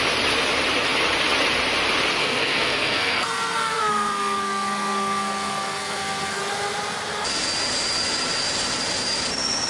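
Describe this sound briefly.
A run of short outdoor field recordings: a boat's engine running with wind on the microphone, a few sharp knocks.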